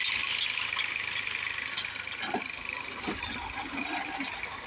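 Massey Ferguson tractor's diesel engine idling steadily, fairly faint and fading slightly, with a few faint short sounds about halfway through.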